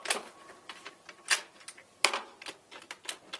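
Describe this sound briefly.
One shot from a Carcano M38 short rifle in 6.5mm firing a cast-bullet load.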